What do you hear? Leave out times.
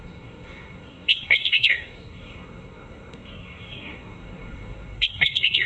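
Caged red-whiskered bulbul singing.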